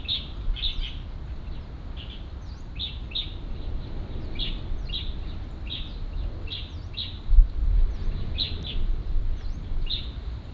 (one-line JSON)
{"title": "大澳山戰爭和平紀念公園, Beigan Township - Birds singing", "date": "2014-10-15 13:37:00", "description": "Birds singing, Sound of the waves", "latitude": "26.22", "longitude": "120.01", "altitude": "39", "timezone": "Asia/Taipei"}